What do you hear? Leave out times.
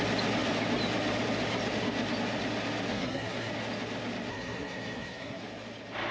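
TD-15C crawler dozer running.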